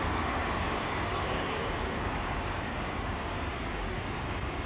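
Distant tram approaching along a street track: a steady low rumble with a thin high whine that comes in just after the start and fades out about four and a half seconds in.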